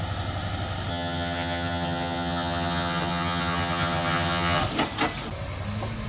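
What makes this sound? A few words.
heavy machinery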